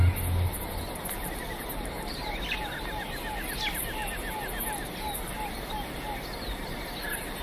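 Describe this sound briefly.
Outdoor ambience of birds calling.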